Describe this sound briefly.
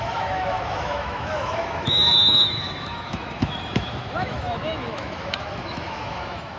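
Basketball game sounds on a hardwood court in a large hall: a ball bouncing and scattered voices of players and spectators.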